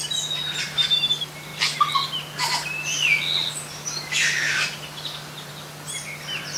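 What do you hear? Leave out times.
New Zealand falcon chick begging while being fed: many short high chirps and squeaks throughout.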